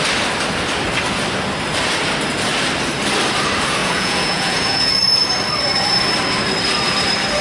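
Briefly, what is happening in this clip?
Freight train of loaded car-carrier wagons rolling past, wheels rumbling and clattering on the rails.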